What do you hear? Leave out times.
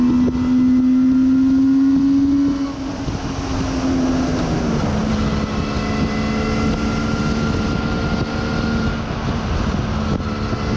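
Suzuki GT750's water-cooled two-stroke three-cylinder engine running under way, heard from the rider's seat with wind noise on the microphone.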